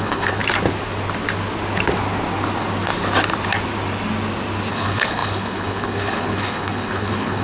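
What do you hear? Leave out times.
Small cardboard Tomica toy-car box handled in the fingers.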